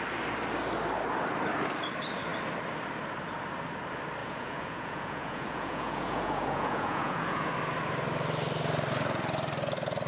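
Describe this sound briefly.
Road traffic on a bridge.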